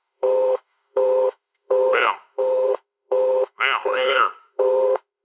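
Telephone busy tone on the line: about nine short, even beeps, roughly 1.4 a second, the sign that the call has been cut off. A voice speaks briefly over it twice, about one and a half and three and a half seconds in.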